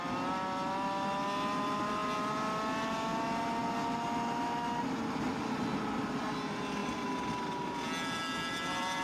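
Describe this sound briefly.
Small two-stroke engine of a gas go-ped running hard at speed.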